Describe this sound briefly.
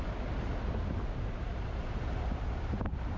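Steady running noise of a vehicle driving along a wet sand beach: engine and tyre rumble mixed with wind.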